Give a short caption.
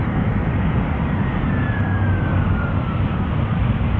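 Jet airliner's engines.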